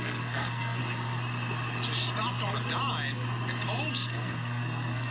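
A TV basketball broadcast playing at low level: a commentator's voice comes and goes faintly over a steady low hum.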